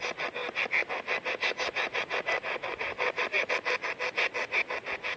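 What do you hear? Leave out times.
Ghost-hunting spirit box sweeping rapidly through radio stations.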